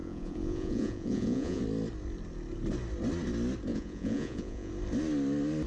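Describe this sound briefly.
Yamaha YZ250 two-stroke dirt bike ridden along a trail.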